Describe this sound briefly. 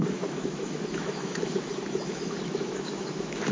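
Water sloshing and lapping against a fishing kayak's hull, with scattered light clicks and knocks.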